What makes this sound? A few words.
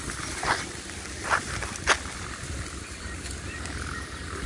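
footsteps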